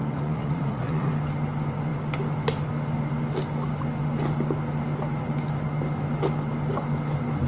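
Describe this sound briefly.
Close-up eating sounds: scattered wet clicks and squishes of chewing rice and corned beef eaten by hand, over a steady low hum.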